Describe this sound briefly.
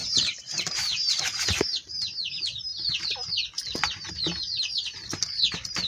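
Caged quail with scuffling and knocks as an enamel bowl is set down among them.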